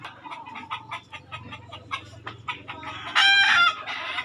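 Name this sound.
rooster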